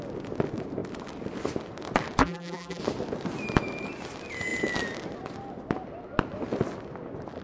Berlin: Vermessungspunkt Maybachufer / Bürknerstraße - Klangvermessung Kreuzkölln ::: 01.01.2011 ::: 00:19